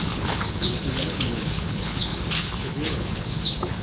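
Forest birdsong in the early morning: a bird repeats a short, high call that slides down in pitch, several times over, often in pairs.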